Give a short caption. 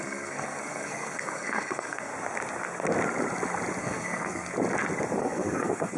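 Wind on the microphone of a handheld camera on an open mountain pass.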